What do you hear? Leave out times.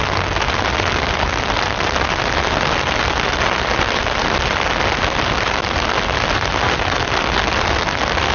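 Steady heavy rain pattering on an umbrella overhead and falling on the sea, a dense even hiss of drops.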